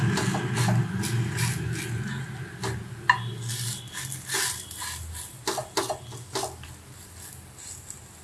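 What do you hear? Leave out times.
Wooden spatula scraping and tapping against a nonstick pan as a thin crepe is folded and rolled.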